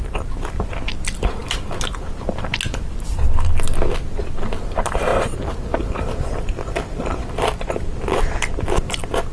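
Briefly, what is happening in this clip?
A person crunching and chewing mouthfuls of crisp puris (dahi puri and pani puri), with many small crackles and wet chewing.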